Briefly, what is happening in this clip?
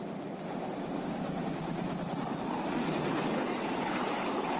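Passenger train passing close by at a steel truss railway bridge, its wheels rumbling and clattering on the rails.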